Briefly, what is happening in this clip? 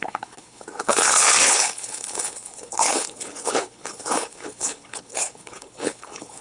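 Close-miked bites into a crisp toasted cheese sandwich.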